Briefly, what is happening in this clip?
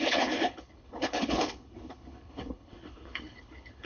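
A small tire, inner tube and steel wheel rim being handled while the tube is worked in. Scattered clinks, taps and rubbing.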